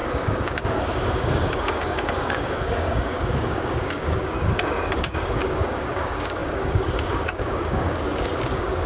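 Scattered small clicks and taps of tools and parts being handled while a Lenovo G570 laptop is taken apart, irregular and a dozen or so, over a steady background noise.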